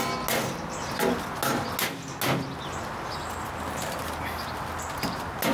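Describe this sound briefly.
Claw hammer striking a block of wood held against a stainless steel chimney collar, tapping the collar down to seat it snug on a metal oven roof.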